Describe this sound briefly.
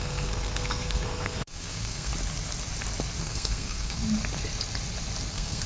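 Urad dal and taro-leaf vadas deep-frying in a kadhai of hot oil: a steady sizzling hiss with faint scattered crackles.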